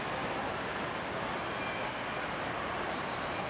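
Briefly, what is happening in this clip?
Steady rush of water from a FlowRider surf simulator: its pumped sheet of water pours continuously over the ride surface.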